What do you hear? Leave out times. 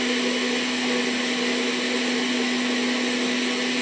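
Electric countertop blender running steadily, beating an egg batter as oil is drizzled in: an even motor hum with a whirring hiss.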